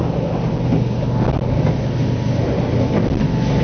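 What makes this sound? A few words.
motorboat engine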